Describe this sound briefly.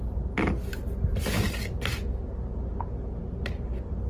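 A small plastic bottle of bright green craft paint shaken hard.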